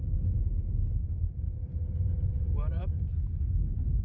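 Car interior noise while driving: a loud, steady low rumble of engine and tyres on the road, heard from inside the cabin. A thin steady tone sits above it for most of the time, and a short vocal sound comes about three seconds in.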